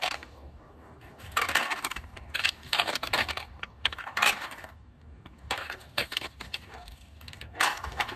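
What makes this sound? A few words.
aluminum cans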